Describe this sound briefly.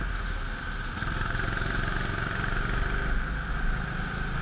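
Go-kart engine running, heard on board, its pitch rising and falling with the throttle through the corners, over a steady rush of air and vibration.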